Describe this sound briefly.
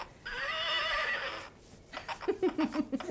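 Recorded horse whinnies played by a plush toy horse's sound button.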